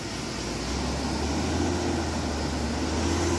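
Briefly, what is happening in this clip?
Heavy diesel truck engine, a Hino 500, running at low revs as the truck creeps through a deeply rutted mud road. The engine sound swells and eases as the throttle is worked, with a few short sharp noises in between.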